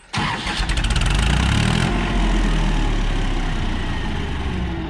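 Powertrac Euro 50 tractor's diesel engine starting up suddenly about a third of a second in, then running steadily with an even rapid firing pulse.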